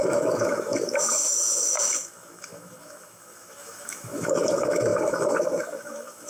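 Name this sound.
scuba regulator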